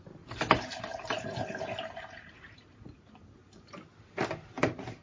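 Milk pouring from a carton into a glass blender jar of mango pieces: a faint liquid pour lasting about two seconds, starting about half a second in. A few light knocks follow near the end.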